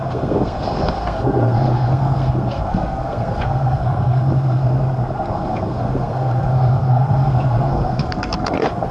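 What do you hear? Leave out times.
Steady running noise of a fishing boat at sea, with wind and water.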